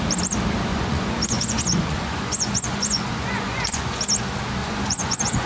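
A small bird chirping repeatedly: short, high chirps in quick groups of two or three, about once a second, with a faint low steady hum underneath in the first half.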